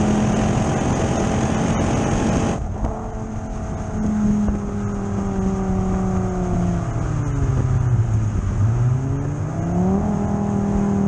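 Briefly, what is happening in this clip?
Ford Focus ST 225's turbocharged five-cylinder engine heard from inside the cabin, pulling hard on track.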